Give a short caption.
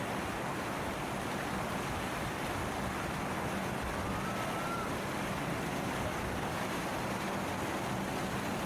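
Steady, even rushing noise that stays loud throughout.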